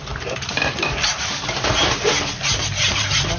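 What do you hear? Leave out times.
Metal ladle scraping and stirring egg around a wok in quick, repeated strokes, over the sizzle of the egg frying.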